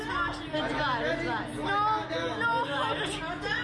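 Young women's voices chattering, no clear words, over a steady hum.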